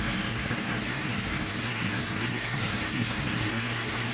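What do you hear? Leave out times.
Twin-screw food extruder line running: a loud, steady, even machinery noise of motors and drives, with no change in pitch or level.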